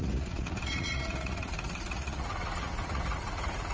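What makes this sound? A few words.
tractor engine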